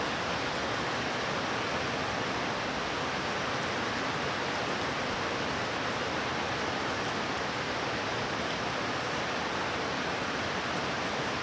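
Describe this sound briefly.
Steady heavy rain falling, an even unbroken hiss.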